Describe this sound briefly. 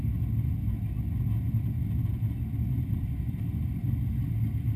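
Steady low rumble inside the cabin of a Boeing 777-200 airliner in flight: engine and airflow noise heard through the fuselage.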